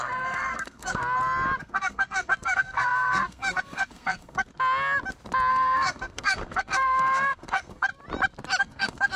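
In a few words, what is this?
goose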